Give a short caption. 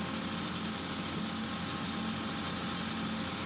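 Vermeer D80x100 horizontal directional drill rig running steadily, its engine and hydraulics giving a constant drone with a steady high whine on top.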